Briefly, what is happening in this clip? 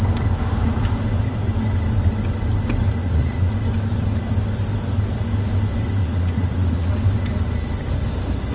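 Steady low rumble of a car's engine and tyres heard from inside the cabin while driving.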